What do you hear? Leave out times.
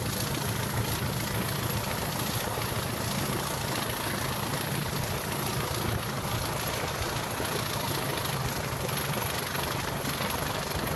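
Diesel locomotive hauling the train under power, heard from an open coach window: a steady engine drone with wind and running noise.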